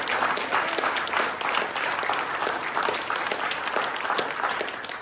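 Church congregation applauding, a dense clatter of many hands clapping that gradually dies away near the end.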